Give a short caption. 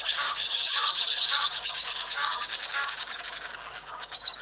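Wild birds calling.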